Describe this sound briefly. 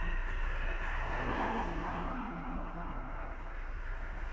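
City street traffic.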